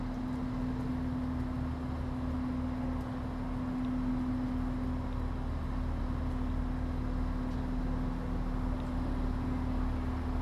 Vlakové nádraží Liberec Nákladní, Liberec, Česko - Central station Liberec
Central station, train arrival announcement, heels in the subway and the sound of the waiting train engine.
Severovýchod, Česká republika, June 2020